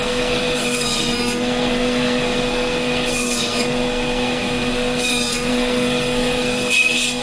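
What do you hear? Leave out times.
Electric band saw (bone saw) running with a steady motor hum, its blade slicing a whole hilsa fish into steaks.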